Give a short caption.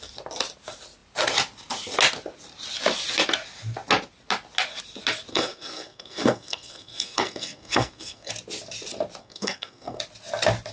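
A sheet of A4 paper being folded and creased by hand into a paper airplane: irregular rustling and short, sharp crinkles as the folds are pressed flat.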